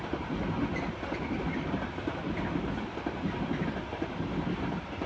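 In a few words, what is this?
train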